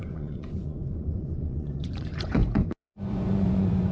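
Kayak paddling on calm water with one sharp knock about two-thirds of the way through. After a brief break, a distant jet ski engine hums steadily.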